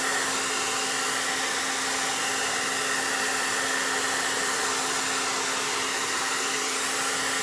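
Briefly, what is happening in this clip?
Hair dryer on cool air blowing wet acrylic paint outward, switched on at low fan.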